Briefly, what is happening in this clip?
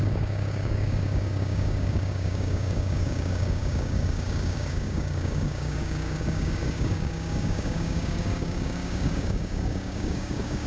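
Ducati Monster 1200's L-twin engine running at a steady cruise, its pitch drifting a little with the throttle, with wind rushing over the microphone.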